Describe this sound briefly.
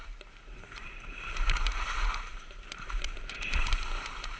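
Skis sliding and scraping over snow during a steep downhill run.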